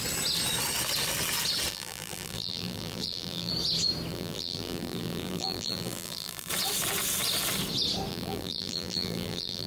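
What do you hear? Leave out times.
Small birds chirping over and over.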